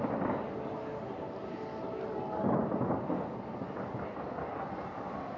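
Fireworks booming and rumbling from across the water, with a heavy volley right at the start and a louder one about three seconds in.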